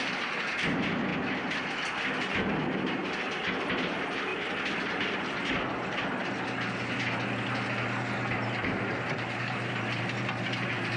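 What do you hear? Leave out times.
Tractor-drawn stone-picking machinery working a field: a steady tractor engine note under continuous rattling and scraping of stones and soil through the machine.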